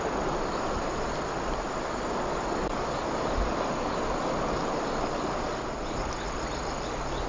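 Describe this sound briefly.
Shallow water running and trickling steadily.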